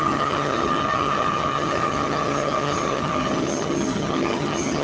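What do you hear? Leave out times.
81-540.7/541.7 metro train running, heard from inside the passenger car.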